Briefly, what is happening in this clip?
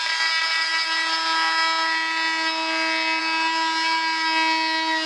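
Handheld rotary tool running at a steady high speed, with an even whine, as it cuts the rudder out of the RC jet model's tail fin.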